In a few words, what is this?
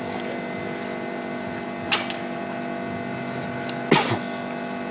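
hum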